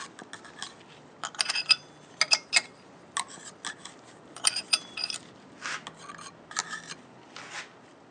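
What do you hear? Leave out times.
Ford Model T transmission parts being fitted by hand: steel gears, a drum and washers knocking, clinking and rubbing against each other and the flywheel.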